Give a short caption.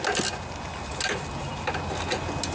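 Socket ratchet clicking in quick runs as the bolts holding a Briggs & Stratton lawnmower carburetor to the engine are tightened.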